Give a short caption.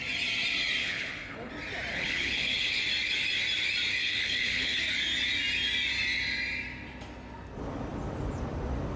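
Train braking: a faint falling whine.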